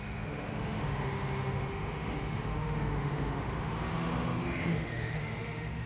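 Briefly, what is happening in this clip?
A motor engine running, its pitch wavering slowly up and down, over steady street traffic noise.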